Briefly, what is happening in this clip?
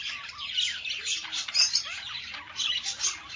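A flock of budgerigars chattering, with many quick high chirps overlapping without a break.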